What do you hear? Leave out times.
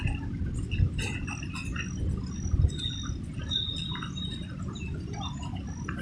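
Muddy water sloshing and dripping.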